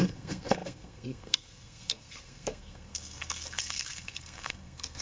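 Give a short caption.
A metal digging tool scraping and clicking through dry, crumbly soil and against crystals.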